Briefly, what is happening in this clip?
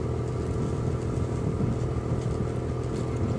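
Whale-watching boat's engine idling steadily alongside a humpback whale.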